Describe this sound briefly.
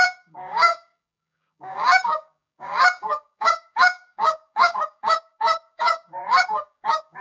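Canada goose call blown by hand as a demonstration of high goose and low goose notes, with clean honks, many of them breaking from a high note to a low one.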